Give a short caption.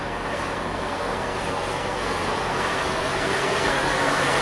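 Freightliner Cascadia semi trucks driving slowly past one after another, their diesel engines running with a low steady drone that grows louder as a truck comes closer.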